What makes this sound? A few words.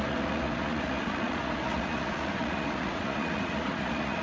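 electric train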